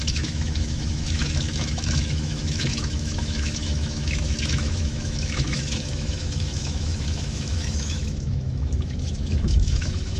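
Hot water running from a utility-sink faucet at good pressure, splashing over a hand into the sink, with a steady low hum underneath. The splashing briefly quietens about eight and a half seconds in.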